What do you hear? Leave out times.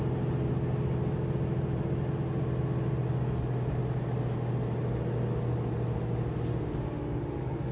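Mercedes-Benz O530 Citaro city bus running under way, heard from inside the passenger cabin: a steady drone from its OM906hLA six-cylinder diesel and driveline.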